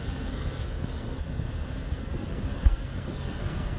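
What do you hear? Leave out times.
City street ambience.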